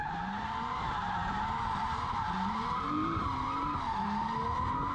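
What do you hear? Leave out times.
A car engine revving up and down under a long, warbling tyre squeal, as a car slides through a drift.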